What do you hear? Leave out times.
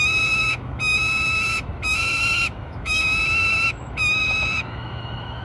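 Peregrine falcon calling.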